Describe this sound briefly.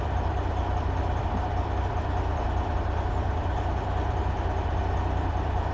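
Heavy diesel truck engine idling steadily, a constant low rumble with a steady mid-pitched hum over it.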